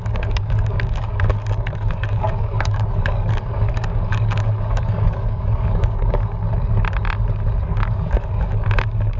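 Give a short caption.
Cyclocross bike being ridden over rough ground: a steady heavy rumble of wind and tyres with constant irregular clicking and rattling from the bike.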